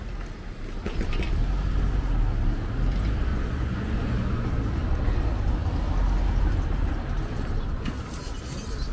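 A motor vehicle passing by: a low engine and road rumble that swells about one and a half seconds in, holds, and eases off near the end.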